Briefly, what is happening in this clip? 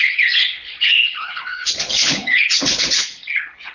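Budgerigars chattering and warbling nonstop, with squawks and sharp chirps: the courtship chatter of a pair in breeding condition.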